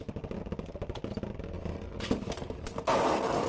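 Two Beyblade Burst spinning tops, one of them 3D-printed, launched into a plastic stadium and clattering against each other and the stadium wall in rapid hits, with a louder scraping clash a little after two and a half seconds in.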